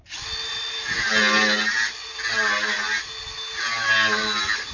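Angle grinder starting up and cutting through a fence post, a steady high whine and hiss that surges about four times as the disc bites into the post.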